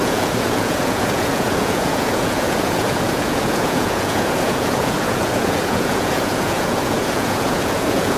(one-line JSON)
{"title": "cascade de langevin, ile de la reunion", "date": "2010-08-01 10:59:00", "description": "cascade de langevin plan densemble", "latitude": "-21.31", "longitude": "55.64", "altitude": "396", "timezone": "Indian/Reunion"}